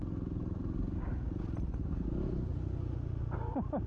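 Single-cylinder 250 cc Yamaha dual-sport motorcycle engine running steadily while riding slowly. Near the end there is a quick run of four short squeaks, each falling in pitch.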